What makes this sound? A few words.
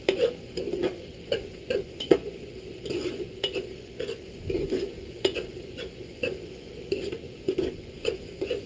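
frying pan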